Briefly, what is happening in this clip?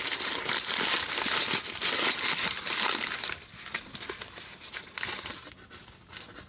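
Paper wrapping crinkling and rustling as a block of cheese is untied and unwrapped by hand. Before it come a few scattered small clicks and taps.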